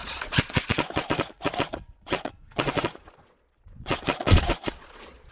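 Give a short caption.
Airsoft gun firing several rapid full-auto bursts, each a fast even run of sharp clicks, with short pauses between them.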